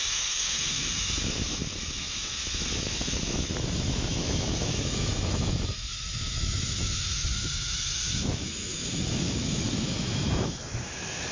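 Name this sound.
zip line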